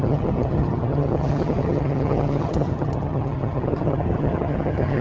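Freight train cars rolling past below, a steady rumble and clatter of wheels on rail, with heavy wind buffeting the microphone.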